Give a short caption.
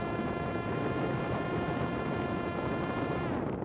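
Parrot Disco fixed-wing drone's electric motor and rear pusher propeller whining in flight.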